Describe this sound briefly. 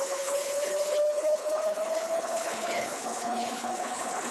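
Tobu 8000-series electric train pulling out of the station, its motor whine rising steadily in pitch as it picks up speed, over the rumble of the wheels on the rails.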